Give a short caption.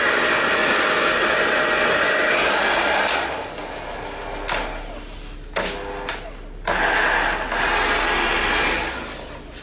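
Bosch CNHR22 hand mixer's electric motor running with no beaters fitted.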